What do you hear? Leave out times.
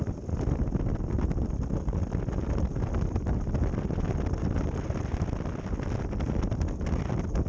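Wind rushing and buffeting over the microphone of a camera riding on a moving ice boat, loud and continuous, with a steady high hiss underneath.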